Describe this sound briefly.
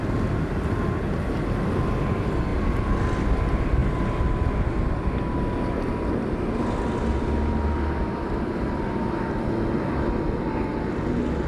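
Twin outboard engines of a Marine Technology catamaran powerboat running hard at speed: a steady drone with a high whine that slowly falls in pitch.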